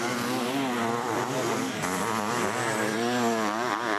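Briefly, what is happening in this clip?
Racing sidecar motocross outfits' engines revving hard on a dirt track, several at once, their pitch rising and falling with the throttle as they pass.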